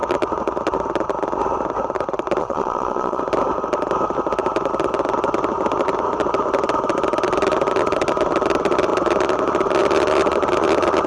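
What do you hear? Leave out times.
Small motorcycle engine running steadily while riding at cruising speed, with wind and road rumble on the bike-mounted microphone.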